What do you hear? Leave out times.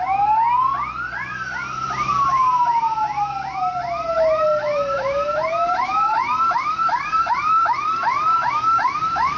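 Ambulance sirens wailing, two at once.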